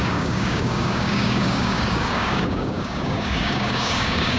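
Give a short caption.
Semi truck's diesel engine running under load as the rig works its way out of deep snow, with wind hissing over the microphone.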